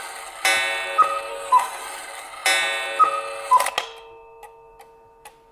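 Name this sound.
cuckoo clock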